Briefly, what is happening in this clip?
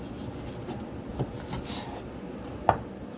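Kitchen knife tapping and scraping on a wooden cutting board while fat is trimmed off raw chicken breasts: a few separate sharp knocks.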